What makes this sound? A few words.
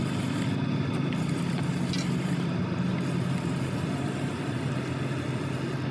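engine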